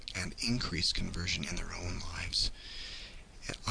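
A man talking; his words are not made out.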